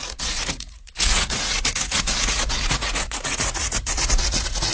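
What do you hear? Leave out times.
Velcro (hook-and-loop) fastener strips being peeled off a board one after another: a near-continuous crackling rip.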